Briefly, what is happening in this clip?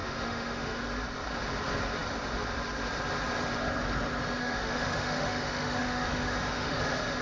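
2010 Yamaha R1's inline-four engine running at road speed, with steady wind rush.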